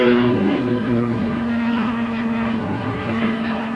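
A steady, low-pitched engine drone with an even hum, holding one pitch and fading slightly over the seconds.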